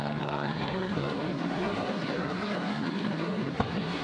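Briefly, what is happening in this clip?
Aerobatic airplane's engine droning loudly and steadily as it makes a low pass.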